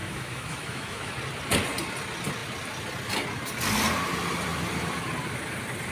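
Parked fire trucks' engines idling steadily. A sharp knock comes about two seconds in, and a louder short noise about four seconds in.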